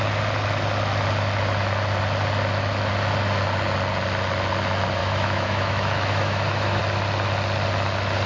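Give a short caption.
Tractor diesel engine running hard and steady under heavy load as it drags a weight-transfer sledge, its pitch nearly unchanged throughout.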